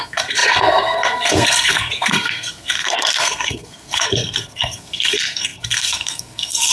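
Paper wrapper on a block of butter crinkling and rustling as it is peeled open by hand, in a run of irregular crackles.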